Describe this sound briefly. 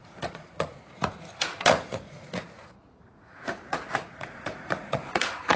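Skateboard ollie attempts on pavement: stretches of wheels rolling, broken by sharp wooden clacks as the tail snaps down and the board slaps back onto the ground, about a dozen times.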